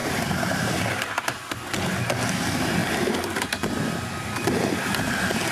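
Skateboard wheels rolling on a wooden halfpipe: a steady rumble broken by several sharp clacks as the boards hit the ramp.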